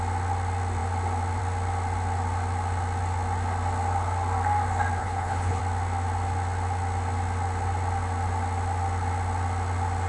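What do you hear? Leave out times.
Steady low electrical hum with faint hiss, unchanging throughout, with no distinct sound event.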